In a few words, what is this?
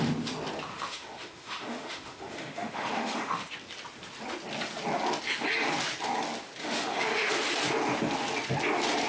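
dog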